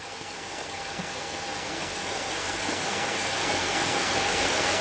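Crowd applauding, the clapping swelling steadily louder.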